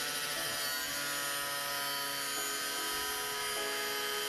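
Angle grinder with a cut-off disc running and cutting through a sheet panel: a steady whine with a hiss of the cut, its pitch stepping up and down a few times as the load on the disc changes.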